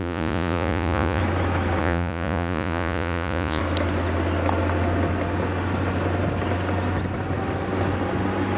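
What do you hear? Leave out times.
Diesel engines of a tracked bulldozer and excavators running steadily as they spread and flatten rubbish, a constant low drone.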